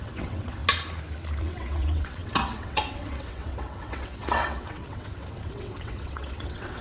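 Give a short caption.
Chicken curry bubbling in a steel kadai over a wood fire while fried chicken pieces are tipped in and stirred.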